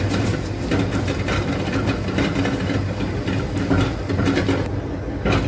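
Hands rounding and patting a ball of soft yeast-free dough on a floured granite countertop: soft irregular pats and rubbing, over a steady low hum. The handling stops about four and a half seconds in, with one last tap shortly after.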